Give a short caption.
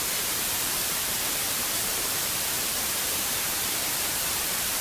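Steady, loud hiss of static, strongest in the high end and unchanging throughout: recording noise rather than any sound from the scene.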